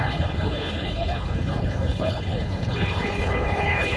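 A vehicle horn sounds one long steady blast starting about three seconds in, over the chatter of a street crowd and a constant low traffic rumble.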